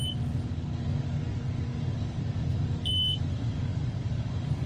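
Two short high-pitched beeps, about three seconds apart, from the Mercedes-Benz 1620 truck's dashboard warning buzzer, over a steady low engine rumble.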